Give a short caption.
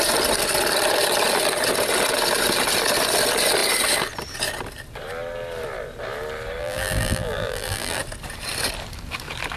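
Tonka Mighty Motorized Garbage Truck toy's motorized front lift arm running in several separate spells, its small motor and gears whining with a wavering, bending pitch as the arm works a dumpster up over the cab into the hopper.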